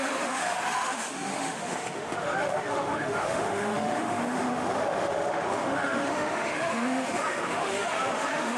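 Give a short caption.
Several autocross race cars' engines revving up and down together, many rising and falling engine notes overlapping without a break as the pack races round the dirt track.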